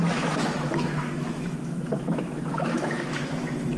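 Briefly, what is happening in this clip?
Water splashing, dripping and lapping around kayaks being paddled, with many small scattered ticks.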